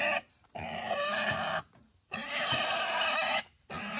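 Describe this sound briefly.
Farm-raised wild boar squealing over and over in distress as it is caught and held.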